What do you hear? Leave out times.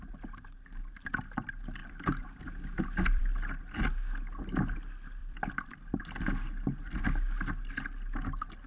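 A kayak moving through choppy water: irregular splashing and slapping of waves against the hull, mixed with splashes from the paddle.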